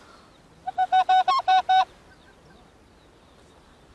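A rapid run of about six loud, clipped goose honks in just over a second, stopping suddenly about two seconds in.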